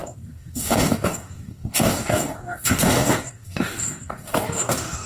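Backyard trampoline being jumped on: a faint thud of the mat with each bounce, about one a second.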